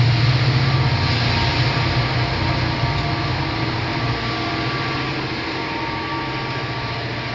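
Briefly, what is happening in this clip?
EMD GP40PH-2B diesel-electric locomotive's two-stroke V16 engine droning low and steady as it passes close by pulling out.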